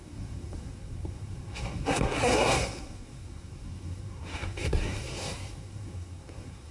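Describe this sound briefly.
Cotton embroidery thread pulled through 11-count cross-stitch fabric with a needle.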